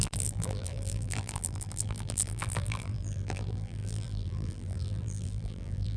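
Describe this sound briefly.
A metal spoon pressing and scraping minced pork on a banana leaf, a run of small quick clicks.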